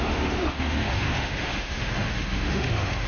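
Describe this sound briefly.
Market kiosks burning in a large fire: a steady rushing crackle with a few sharp cracks, under people's voices calling and talking.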